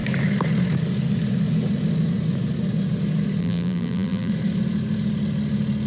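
Fire engine's diesel engine idling, a steady low drone, with a few faint clicks and knocks.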